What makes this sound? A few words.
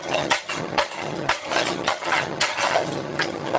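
hammer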